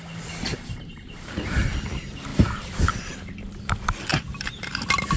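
Irregular mechanical clicks and knocks from fly-fishing tackle in a kayak while a hooked bass is being brought in, with a cluster of sharper knocks near the end.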